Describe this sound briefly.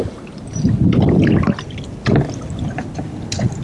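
Hooked largemouth bass splashing at the surface as it is reeled to the boat and lifted out, with water slapping against the hull.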